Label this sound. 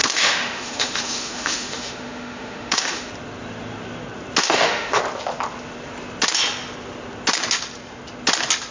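airsoft rifle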